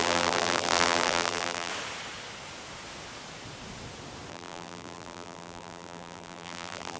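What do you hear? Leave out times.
Ocean surf breaking on a beach.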